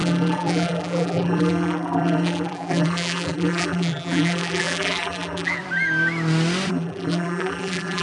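Modified four-wheel-drive jeep's engine revving up and dropping back again and again under load as it climbs a steep mud slope. High whistle-like tones sound over it about halfway through and again near the end.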